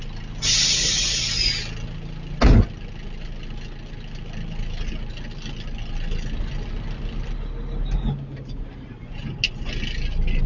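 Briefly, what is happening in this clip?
Truck engine running low and steady.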